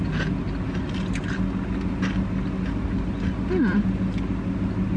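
Chewing and soft crunching of a battered onion ring dipped in cheese sauce, faint crisp clicks every half second or so, over a steady low vehicle hum. A short falling hummed "mm" comes just before four seconds in.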